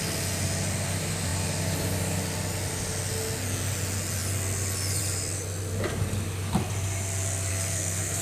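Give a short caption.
Hitachi crawler excavator's diesel engine running with a steady hum while the machine works.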